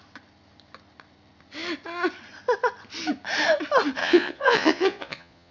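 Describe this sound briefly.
A person talking and laughing in short bursts, with quiet gaps between.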